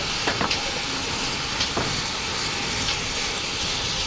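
Steady steam hiss from a GWR 5700 class pannier tank locomotive moving slowly, with about six short, irregular clanks.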